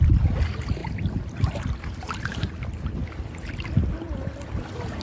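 Shallow seawater lapping and washing over a bar of broken shells and gravel close to the microphone, with small splashes and a steady low rumble.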